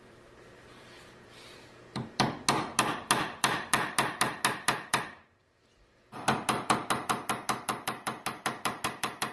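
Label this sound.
hammer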